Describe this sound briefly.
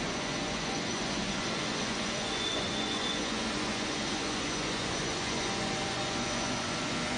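CHETO IXN2000 machining centre running: a steady mechanical hiss and hum with several steady whine tones, and coolant spraying in the work area.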